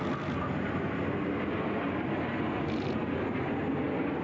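Jet engines of an aerobatic display team's aircraft running overhead in a steady, loud roar of engine noise.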